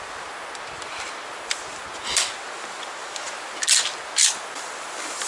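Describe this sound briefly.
A handful of short, sharp clicks at uneven intervals.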